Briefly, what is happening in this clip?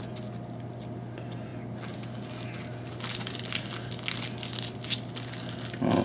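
Thin plastic bag crinkling and rustling as the tape holding paperwork to it is peeled off.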